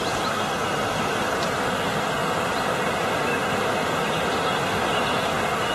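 Steady outdoor background noise with insects buzzing, and a few brief bird chirps near the start.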